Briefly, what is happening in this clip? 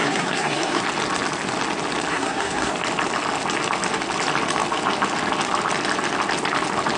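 Red braising liquid of Korean braised mackerel (godeungeo-jorim) bubbling at a boil in a pot: a steady bubbling with many small pops.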